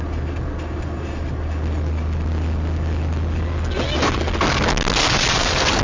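Car engine and road noise as a steady low drone inside the cabin. About four seconds in, this breaks into a loud, noisy collision with several impacts as the car strikes another car crossing its path and is thrown about.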